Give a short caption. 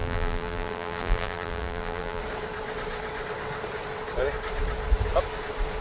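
A steady hum throughout, with low gusts of wind on the microphone swelling now and then and faint distant voices.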